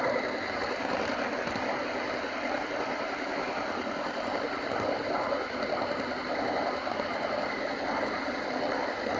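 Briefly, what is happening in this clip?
OO gauge model train running, heard from on board: a steady, busy rattle of small wheels on the track with a faint high hum from its electric motor, never letting up.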